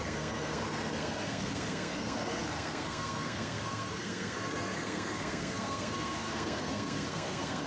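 Dyson V15 Outsize cordless stick vacuum running steadily, a rushing hiss with a thin high whine, as its floor head is pushed back and forth across a hard wooden floor.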